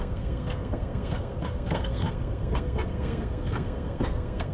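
Open-air street food stall at work: a steady low rumble with a faint hum, and a few scattered light clicks and knocks from handling dough and pans at the gas griddle.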